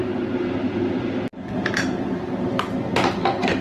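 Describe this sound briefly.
Plastic food-container lids being handled and their latch flaps snapped shut.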